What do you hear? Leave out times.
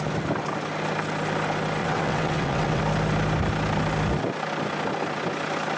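A Kubota BX25 compact tractor's diesel engine runs steadily beside a homemade electric vibrating soil screener, whose vibrator motor keeps up a steady hum. Soil and stones rattle and pour through the shaking mesh screen.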